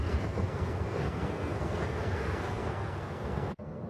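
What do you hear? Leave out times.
A TGV high-speed train running through the station at speed: a steady, loud rush of wheel and air noise.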